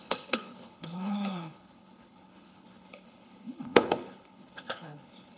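Spoon clinking and scraping against a glass measuring cup while stirring a dry brown sugar and spice mixture: a few light clinks, a pause, then a louder cluster of clinks about three and a half seconds in.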